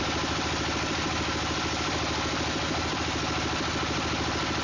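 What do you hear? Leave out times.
Log band saw running steadily, with a continuous machine drone and a hiss from the blade as it saws a teak log into slabs.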